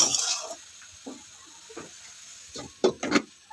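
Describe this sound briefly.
Metal spoon stirring and scraping vegetables frying in a pan, with clinks against utensils and a sizzle.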